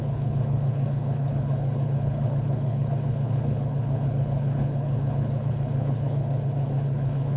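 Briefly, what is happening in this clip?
Vehicle engine idling with a steady low hum, heard from inside the cabin.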